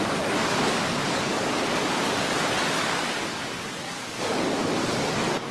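Rough sea surf breaking and washing up a pebble beach: a loud, steady rush of churning water that dips briefly about three and a half seconds in, then surges again.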